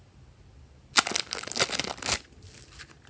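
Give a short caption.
Scissors snipping through thin plastic packets of soft clay, and the plastic crinkling and tearing as it is cut and pulled open, in scattered bursts with quiet gaps between.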